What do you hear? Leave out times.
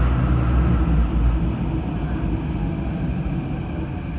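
A CT251 metro train running on its wheels: a heavy low rumble and vibration that the uploader blames on flat wheels.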